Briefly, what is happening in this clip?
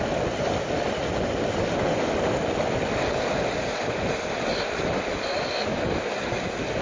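Wind buffeting the microphone over the steady rush and splash of water along the hull of a heeled sailboat under sail, close reaching in about 15 knots of wind.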